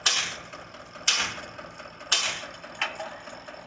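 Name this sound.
hammer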